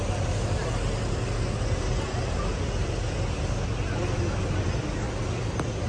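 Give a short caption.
Busy outdoor street ambience: a steady low rumble with people's voices in the background.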